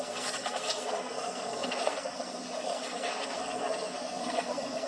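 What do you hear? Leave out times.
Milk frother foaming milk for a cappuccino: a steady, slightly wavering rush of noise.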